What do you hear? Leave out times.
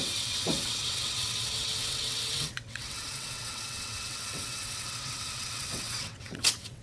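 Small electric motors and plastic gears of a Lego Technic motorized excavator whirring as the boom, arm and bucket move.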